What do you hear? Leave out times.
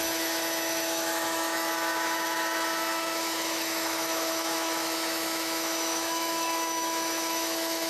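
Plunge router running steadily at high speed while it is passed over the underside of a maple slab, taking off about an eighth of an inch to flatten the spots where the table legs will mount.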